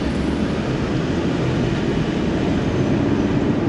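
Steady engine and road noise of a car driving through city traffic, heard from inside the car.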